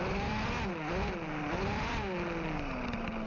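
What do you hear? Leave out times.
1/5-scale RC car's small two-stroke gas engine, recorded on board, revving up and down as it is driven over rough grass, with knocks and rattles from the chassis.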